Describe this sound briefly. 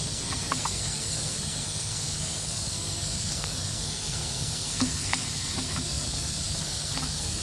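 Outdoor forest ambience: insects keep up a steady high-pitched buzz over a low hum, with a few faint clicks.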